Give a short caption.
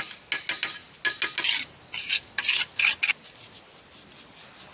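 Quick bursts of sharp clinks and knocks from hard pieces striking one another, from hand building work with bricks, sand and broken tile.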